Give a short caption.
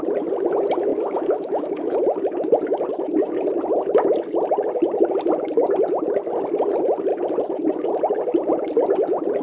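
Continuous bubbling water: a dense, steady fizz of many small bubbles.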